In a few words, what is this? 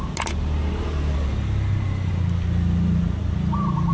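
bird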